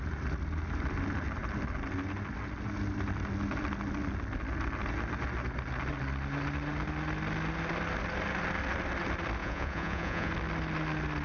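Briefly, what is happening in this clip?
Onboard sound of a Raket 120 two-stroke racing kart engine.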